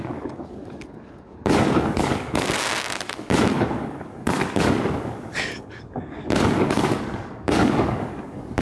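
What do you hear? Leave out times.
Aerial fireworks bursting overhead.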